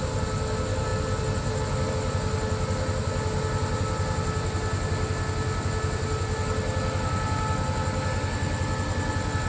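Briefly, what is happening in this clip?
Diesel train engine idling steadily: a constant low drone with several steady whining tones above it, unchanged throughout.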